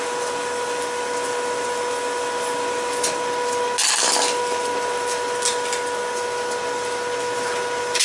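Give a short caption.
Screwdriver and metal parts of a furnace blower motor clinking and clattering against each other and the concrete floor during disassembly.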